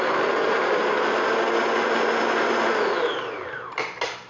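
Electric stand mixer beating pumpkin batter in a glass bowl, its motor running steadily and then winding down about three seconds in. Two sharp knocks follow near the end.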